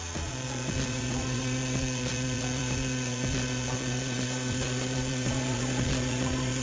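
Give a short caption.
CNC P6 rotary tattoo pen running at 9 volts on its shortest 3 mm stroke length.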